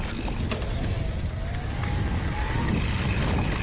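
Electric mountain bike's motor whining, its pitch rising and falling slowly, over a steady rumble of wind on the microphone and tyres on a dirt trail.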